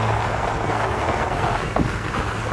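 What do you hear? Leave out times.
Tour boat under way: the engine running with a steady low hum beneath the rush and splash of water along the hull.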